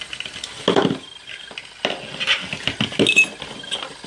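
Small metal parts being handled as the anodized aluminium knob comes off the toggle switch and the parts are set down: a sharp knock about a second in, then a run of light clicks and knocks.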